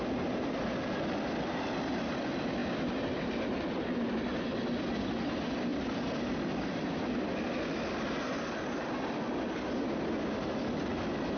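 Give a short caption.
Freight train cars rolling past close by, autoracks giving way to tank cars: a steady, loud noise of steel wheels running on the rails.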